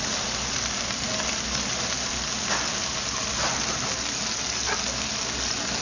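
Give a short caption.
Beef burger patties sizzling steadily in hot fat on a flat-top griddle, a constant high hiss with a few faint clicks now and then.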